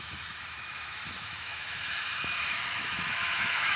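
Diesel locomotives at the head of a BNSF freight train approaching, their engine noise and rumble growing steadily louder as the lead unit draws near.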